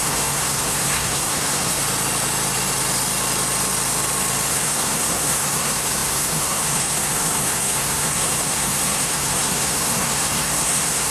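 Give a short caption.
Wood-Mizer LT35 bandsaw mill running steadily at full speed, its band blade sawing through a walnut log.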